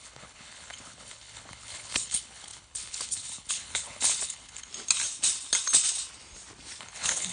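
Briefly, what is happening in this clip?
Wire cage and metal cable catch pole rattling and clinking in scattered bursts as a coyote is forced into the cage.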